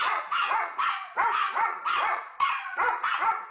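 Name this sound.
dog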